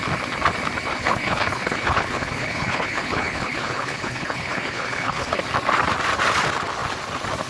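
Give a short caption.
Speedboat running fast over open water: steady engine drone mixed with wind rushing on the microphone and the hiss of water off the hull, swelling louder a few times.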